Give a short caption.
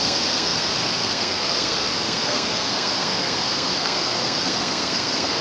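Fast floodwater rushing in a steady torrent, an even roar of water with no breaks.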